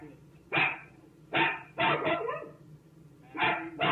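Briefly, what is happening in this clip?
A pet dog barking repeatedly: about a dozen short, sharp barks, some single and some in quick runs of two or three.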